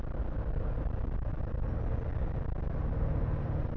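Ford 7.3 Powerstroke turbo-diesel V8 in an F-250, heard from inside the cab while cruising at highway speed on newly replaced fuel injectors: a steady low engine drone mixed with road and wind noise. A faint high whistle comes in about halfway through, rising slowly in pitch and then holding.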